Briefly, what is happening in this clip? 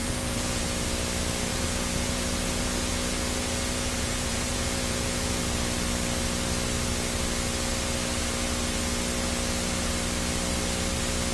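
Steady hiss with a low electrical hum from the playback of a digitized VHS tape's end section, where there is no program sound.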